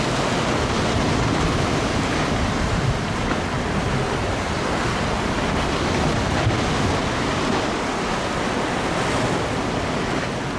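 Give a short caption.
Wind rushing across the microphone over choppy river water lapping and breaking on shoreline rocks, with a few brief louder bumps from gusts.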